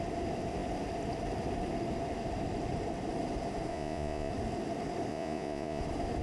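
River water rushing steadily over rocks in a fast riffle, with wind on the microphone. Near the end a voice calls out once, drawn out and falling in pitch.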